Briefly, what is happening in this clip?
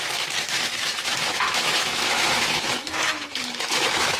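Plastic bag of frozen food crinkling and rustling with many small rattles, dense and continuous.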